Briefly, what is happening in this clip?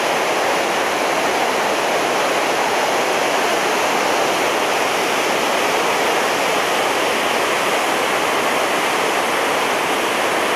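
High river water pouring over a low dam and churning through rocky rapids below it: a steady, loud rush of white water. The river is running high after 2 to 3 inches of rain.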